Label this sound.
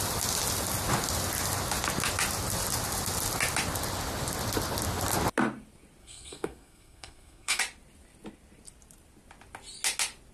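toy kitchen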